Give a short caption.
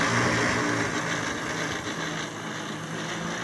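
Hydrogen fuel-cell-powered multirotor drone in flight, its propellers making a steady buzzing hum.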